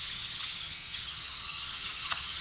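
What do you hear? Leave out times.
Small battery-powered pen-style eyebrow trimmer buzzing steadily against the brow.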